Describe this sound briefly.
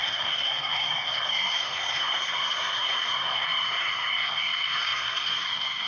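Model diesel locomotive with a DCC sound decoder running past with its coaches: the decoder's engine sound from the loco's small speaker, mixed with the wheels rattling along the model track and a steady high-pitched tone.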